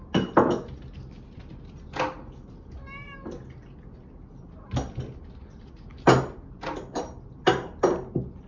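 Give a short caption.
Several Munchkin cats meowing again and again, short separate calls, a few of them drawn out with a wavering pitch, mixed with some sharp clicks. The cats are waiting to be fed.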